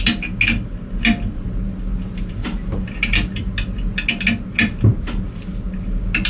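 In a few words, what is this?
ratchet wrench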